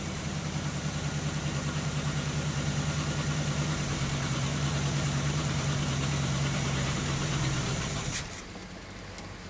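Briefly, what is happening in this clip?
Chevy 350 small-block V8 cold-starting after sitting about eight months.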